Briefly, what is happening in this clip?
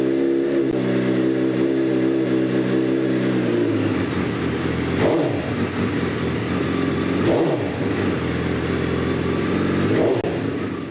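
2008 Suzuki B-King's inline-four running loud through a Two Brothers M2 exhaust with no power tips fitted: idling.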